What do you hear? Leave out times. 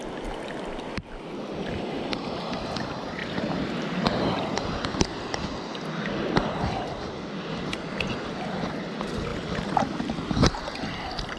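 Seawater washing and sloshing at the shoreline in uneven surges, with scattered sharp clicks and knocks.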